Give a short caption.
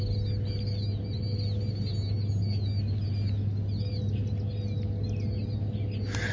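Small birds singing in rapid, repeated high chirps over a steady low rumble.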